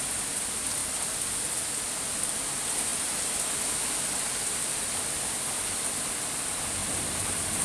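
Heavy rain pouring steadily, a dense, even hiss with no letup.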